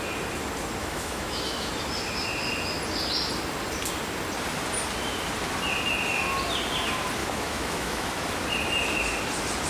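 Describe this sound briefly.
Jungle ambience.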